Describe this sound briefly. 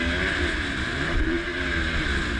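KTM 350 SX-F single-cylinder four-stroke motocross engine revving up and down again and again as it is raced.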